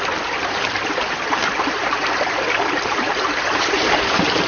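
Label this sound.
stream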